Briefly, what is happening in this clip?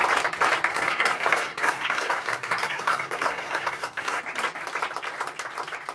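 Audience applauding.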